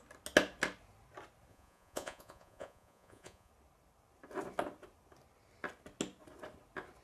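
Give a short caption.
Plastic K'nex rods and connectors clicking and clattering as they are snapped together and handled on a wooden tabletop: irregular sharp clicks with short pauses between them.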